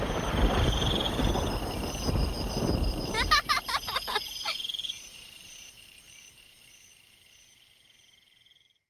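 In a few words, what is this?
crickets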